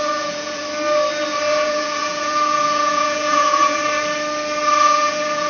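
Multi-spindle 4-axis CNC wood router running: its row of high-speed spindles gives a steady, layered whine over a noise of cutting, swelling briefly a few times as the cutters work the wooden workpieces on the rotary axes.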